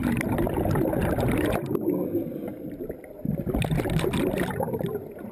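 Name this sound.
bubbles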